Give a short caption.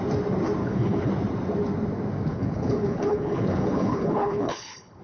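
Train moving along the track, its wheels clicking over rail joints and squealing.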